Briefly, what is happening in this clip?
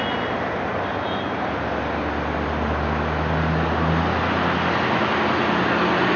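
Subway train running away along an elevated line: a steady rumble of wheels on rail.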